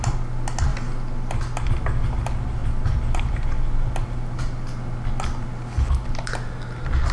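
Scattered, irregular clicks of a computer keyboard and mouse over a steady low hum.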